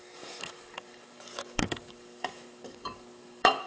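A few sharp clicks and knocks from metal air compressor parts being handled on a workbench, the loudest about two seconds in and again near the end, over a faint steady hum.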